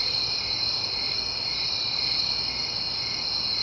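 Steady, continuous chirring of crickets, a night-time ambience effect.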